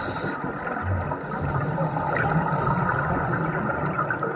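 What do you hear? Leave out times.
Scuba divers breathing through regulators, picked up by an underwater camera: a steady gurgling rush of water and exhaust bubbles, with a few louder bursts of bubbles.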